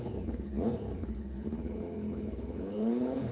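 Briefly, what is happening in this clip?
Racing motorcycle engine warming up on paddock stands: a steady idle.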